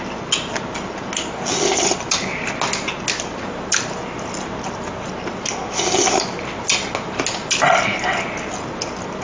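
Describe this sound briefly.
Close-miked eating: a spoon sipping red soup from a small cup.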